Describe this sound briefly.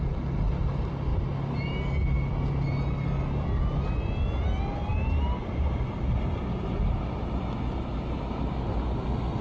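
Boat engine running steadily with a low hum.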